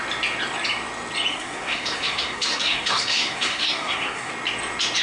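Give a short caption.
Small birds chirping: many short, high calls.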